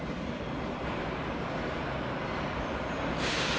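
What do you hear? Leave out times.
Em-501-series (81-501) metro train pulling into the station, its rumble growing louder as it nears.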